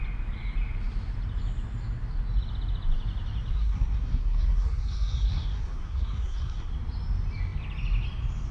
all the mornings of the ... - jun 10 2013 monday 07:11
Maribor, Slovenia, 10 June